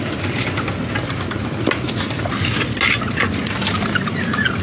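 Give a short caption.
Hands scooping and packing wet mud onto clay bricks.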